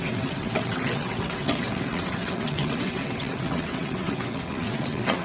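Chicken and potato curry bubbling and sizzling in an open pan, a steady hiss with scattered small pops, as its liquid cooks down.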